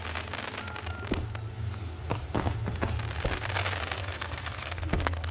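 Aerial fireworks bursting in a dense barrage: rapid bangs and crackling of shells and comets, continuing with many sharp cracks, then falling away abruptly near the end.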